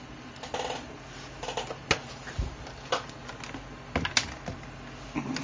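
Light, irregular clicks and taps of bench handling: the laptop's DC-jack power cable being fitted and multimeter probes being set on the motherboard.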